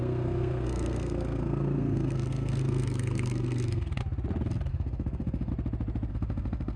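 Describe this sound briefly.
Kubota compact tractor's diesel engine running close by.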